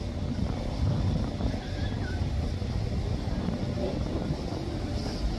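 Steady low rumble of a motorboat under way, with wind buffeting the microphone.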